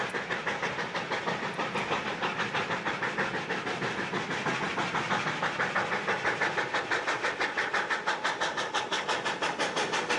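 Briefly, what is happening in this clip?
Sierra Railway No. 28, a Baldwin 2-8-0 steam locomotive, working hard with a rapid, even exhaust beat as it approaches and passes.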